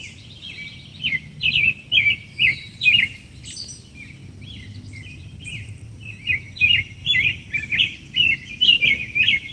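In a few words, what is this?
bird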